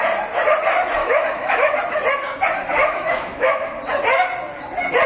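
A dog barking rapidly and repeatedly in high-pitched yips, about three a second, without a break.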